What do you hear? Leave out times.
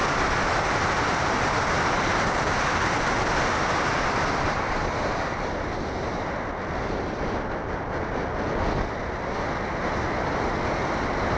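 Motor and wind noise of a Wild Hawk radio-controlled model airplane in flight, heard from a camera mounted on the plane.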